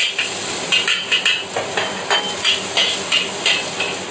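Metal spatula scraping and knocking against a wok, about two or three strokes a second, as ginger and garlic are stir-fried in hot oil, with a steady sizzle underneath.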